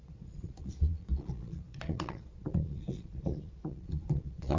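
Small clicks and scrapes of a bolt and lock nut being fitted by hand into a crossbow's buttstock, irregular handling sounds, with one louder knock near the end.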